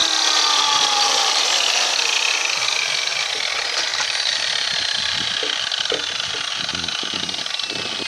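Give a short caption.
Large angle grinder winding down after being switched off.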